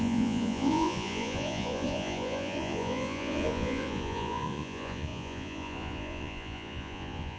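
Class 323 electric multiple unit pulling away and accelerating. Its traction motors give a series of whines, each rising in pitch and then dropping back to start climbing again, several times over. The whines grow more drawn out and a little fainter as the train draws away.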